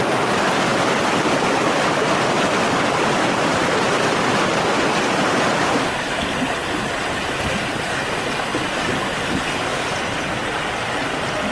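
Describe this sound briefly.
Snowmelt mountain stream rushing and splashing over rocks, a steady wash of water.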